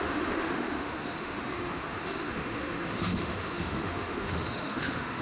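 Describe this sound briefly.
Insects chirping in repeated pulsed trills over a steady outdoor hiss.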